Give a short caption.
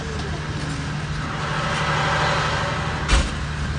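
Steady low rumble of a Talgo 250 'Strizh' passenger car running, heard inside the carriage.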